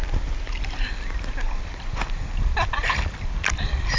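Sea water sloshing and splashing against a camera at the waterline as it rises out of the water, over a low steady rumble, with one sharp splash shortly before the end.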